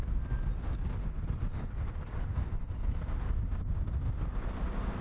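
Wind buffeting the microphone over a steady low rumble.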